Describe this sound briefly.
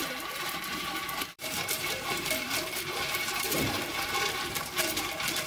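A bundle of thin bamboo sticks stirring grains in a small black pot, making a constant irregular clicking and scraping. Behind it is the steady hiss and crackle of a wood fire under the pot.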